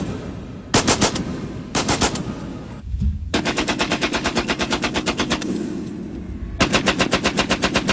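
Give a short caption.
Vickers Model 1912 water-cooled, belt-fed machine gun firing in automatic bursts. There are a couple of short bursts first.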